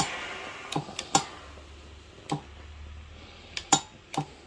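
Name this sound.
steam iron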